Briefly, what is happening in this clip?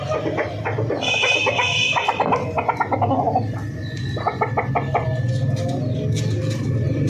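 Domestic chickens, a rooster and hens, calling and clucking.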